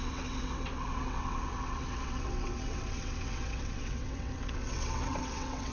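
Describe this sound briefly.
JCB 3DX backhoe loader's diesel engine running steadily under load as the backhoe digs and lifts a bucket of mud.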